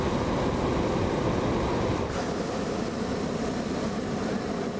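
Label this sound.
balloon burner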